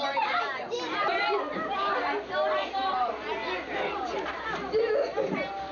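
Many children talking over one another in a classroom: a steady, loud chatter of overlapping voices with no single speaker standing out.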